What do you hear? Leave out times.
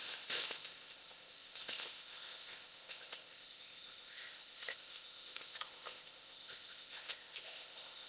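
A steady high-pitched drone of forest insects, rising and falling in a repeating pulse.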